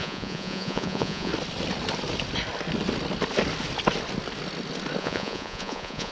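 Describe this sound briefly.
Electric mountain bike riding over a dirt forest trail: tyres rolling on dirt and roots, with the bike rattling and knocking over bumps and wind buffeting the microphone.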